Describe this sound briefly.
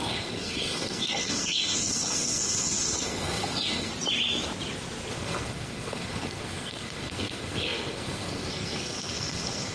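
Wild birds calling with short chirps.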